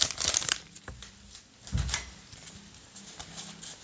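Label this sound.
booster pack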